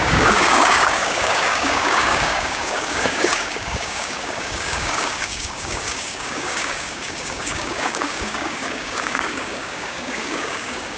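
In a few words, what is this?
waves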